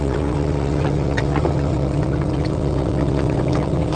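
Small motorboat's engine running steadily at constant speed, with a few light ticks over it.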